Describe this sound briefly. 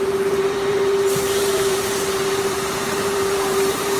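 Hot-glue profile wrapping machine running.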